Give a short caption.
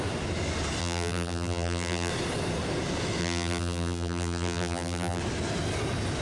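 Double-stack intermodal train's container well cars rolling past close by: a steady rumble and rattle of steel wheels on rail.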